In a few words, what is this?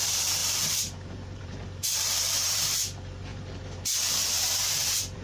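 spray gun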